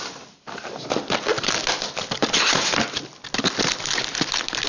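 Foil trading-card pack wrapper crinkling and tearing as it is opened by hand, a dense run of irregular crackles starting about a second in.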